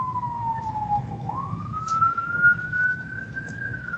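A siren wailing faintly: one tone slides slowly down, sweeps back up about halfway through, then starts falling again.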